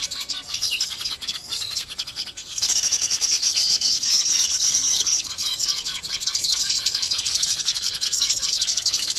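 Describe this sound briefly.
Bird-lure recording of Eurasian tree sparrows fighting, their agitated chattering mixed with other small birds' calls.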